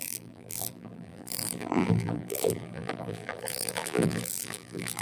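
Fishing reel clicking and whirring in uneven bursts as the line is worked.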